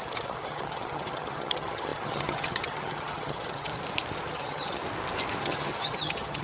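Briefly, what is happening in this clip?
Small campfire of dry grass and twigs burning, with scattered sharp crackles over a steady hiss.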